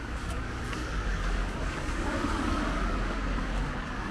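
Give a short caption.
Urban street traffic.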